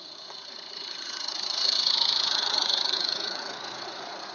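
Small live-steam garden-railway locomotive hauling a train of coaches past. The sound swells as the train nears, is loudest a little past halfway, then fades as it goes by.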